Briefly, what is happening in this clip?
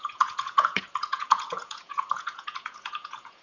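A paintbrush swished and tapped in a water cup, being rinsed.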